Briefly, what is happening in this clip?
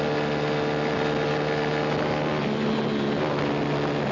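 A vehicle's engine runs steadily as it travels along the road downhill. Its pitch rises slowly.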